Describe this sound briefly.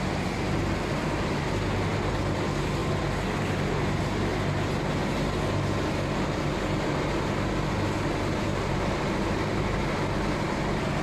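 Steady factory machinery noise from a snack frying and conveying line: a dense even roar with a low hum from motors, conveyors and fryer exhaust.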